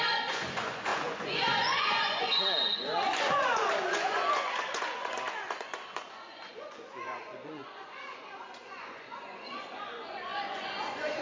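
Basketball bouncing on a hardwood gym floor amid overlapping voices of players and spectators calling out, echoing in a large gym. The voices die down about halfway through.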